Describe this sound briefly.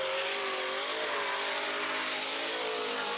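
Race truck engine driven hard around a dirt track, its note climbing and dropping through the gears.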